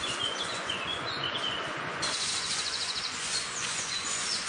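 Woodland ambience: small birds chirping over a steady background hiss. About two seconds in the background changes abruptly, and a rapid high trill of birdsong comes in.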